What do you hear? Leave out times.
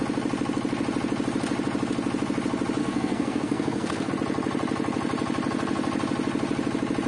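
Hydraulic log splitter's power unit running steadily with a fast, even beat as its wedge is driven through logs, with a few faint cracks of wood splitting now and then.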